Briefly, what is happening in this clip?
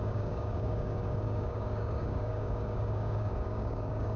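Coleman CT200U minibike's single-cylinder engine, fitted with a power-up kit and RLV silencer, running steadily at cruising speed.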